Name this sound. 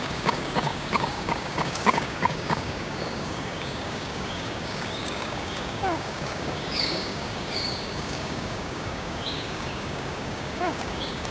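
forest ambience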